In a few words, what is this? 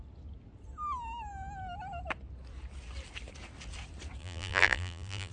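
dog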